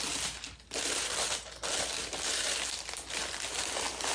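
White paper wrapping crinkling and rustling as it is handled and unfolded, in uneven bursts with a brief pause about a second in.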